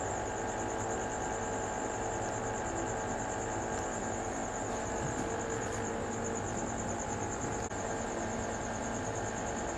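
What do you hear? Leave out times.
Steady machine hum with a constant high-pitched whine, unchanging throughout.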